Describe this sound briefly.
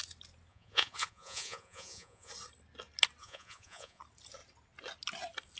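A person chewing a mouthful of rice, meat and vegetables eaten by hand.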